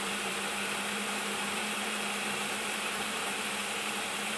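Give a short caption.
SilverCrest SSM 180 A1 smoothie maker's motor running steadily under load, its blade churning a jarful of food, with a steady hum.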